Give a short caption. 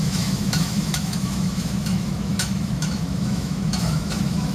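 Food frying on a hot steel griddle, a steady sizzle, with scattered clicks and scrapes of metal scrapers and a spoon against the plate. A steady low hum runs underneath.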